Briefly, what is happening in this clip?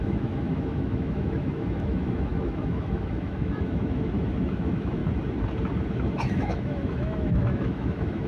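Cabin noise of a Boeing 737-800 taxiing, heard from inside the cabin: a steady low rumble with faint steady whine tones from its CFM56 engines at taxi power.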